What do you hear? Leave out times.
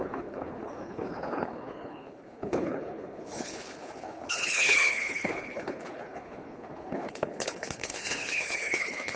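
Firecrackers and fireworks going off.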